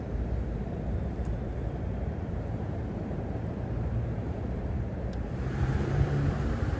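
Steady low rumble of road traffic; about five and a half seconds in it grows louder, with a low hum added.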